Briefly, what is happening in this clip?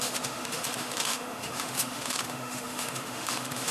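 Aluminium foil and a disposable foil pan crinkling and scraping as the covered pan is dragged off a pellet grill's metal grate, with irregular sharp crackles and clicks. Underneath is a steady hum from the running pellet grill's fan.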